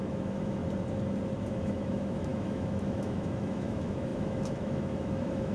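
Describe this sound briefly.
Steady cabin noise of an Airbus A321neo, its engines and airflow making an even rumble with a constant hum and a higher steady tone.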